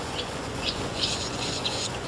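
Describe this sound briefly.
Swallow nestlings begging: rapid, high-pitched chittering calls that come in short runs.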